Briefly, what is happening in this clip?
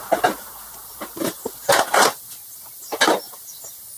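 Plastic side panel of a Honda Recon ATV being prised off its retainer clips with a screwdriver and lifted away: a run of sharp plastic clicks and knocks.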